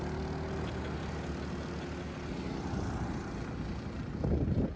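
Go-kart engine running steadily, then revving up briefly near the end.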